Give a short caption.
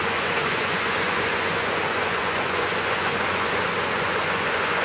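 Steady rush of running or splashing water, an even hiss that does not let up.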